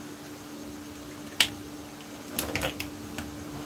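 Whiteboard marker tapping and squeaking against the board as letters are written: one sharp click about one and a half seconds in, then a quick cluster of clicks near the three-second mark and a few lighter ones after, over a faint steady hum.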